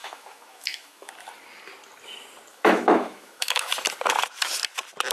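Handling noise from a hand-held camera being swung around, with a louder knock about three seconds in and a run of quick clicks and knocks after it.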